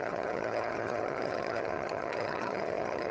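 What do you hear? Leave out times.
A vehicle engine running steadily, an unbroken drone with a faint tone that drifts slowly in pitch.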